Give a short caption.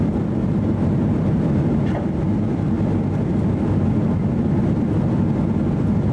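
Steady engine and airflow noise inside the cabin of a Boeing 777-200ER powered by Rolls-Royce Trent 895 engines, heard as an even low rumble that holds its level throughout.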